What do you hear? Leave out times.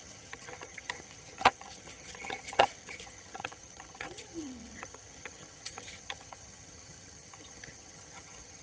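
Light footsteps on a dirt woodland path, scattered soft steps and crunches, over a steady high insect drone.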